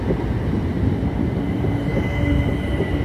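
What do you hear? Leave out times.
Southern Class 377 Electrostar electric multiple unit pulling away from the platform and gathering speed.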